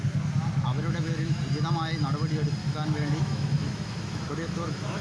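A man speaking in Malayalam over a steady low rumble.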